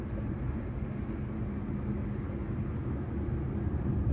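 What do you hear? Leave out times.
Cabin noise of a moving car.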